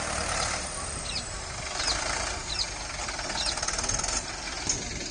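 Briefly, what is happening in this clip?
Mahindra 595 Turbo tractor's diesel engine running under load, hauling a loaded tipper trailer of earth and stones. Its note changes abruptly several times.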